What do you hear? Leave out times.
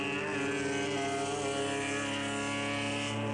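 Honda race car's engine running hard at high revs, heard loud from inside the cabin.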